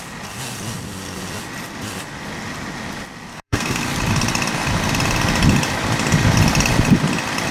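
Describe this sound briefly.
Chainsaw running while limbing a felled pine.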